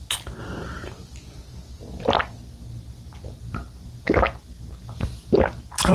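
A shot of soju being drunk: a few separate gulps spread over several seconds, then a louder sharp sound near the end.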